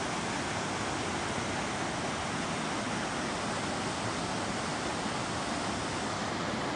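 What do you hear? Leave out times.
White-water river rapids rushing over rocks: a steady, loud, unbroken rush of water.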